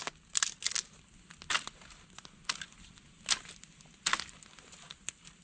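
Dry wood cracking and snapping at a burning campfire: about a dozen sharp, irregular cracks, the loudest one near the end.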